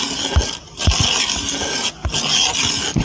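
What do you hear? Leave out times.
Scraping and irregular knocks of a metal cooking pot and utensils being handled.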